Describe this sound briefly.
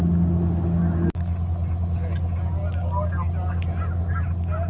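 A steady low rumble with faint distant voices.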